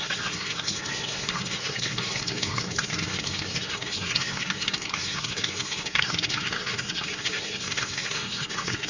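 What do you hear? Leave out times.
Water trickling and splashing steadily in a terrarium's pebbled stream, with a steady low hum underneath.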